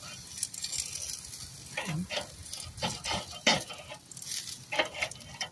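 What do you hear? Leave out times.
Scattered light clicks and taps of a knife against the metal grate of a charcoal kettle grill as steaks are cut into, at an irregular pace.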